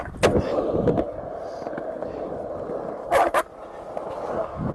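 Skateboard wheels rolling, with sharp clacks of the board: two a little over half a second apart at the start and a quick pair past halfway. The rolling fades after about a second and a half and picks up again near the end.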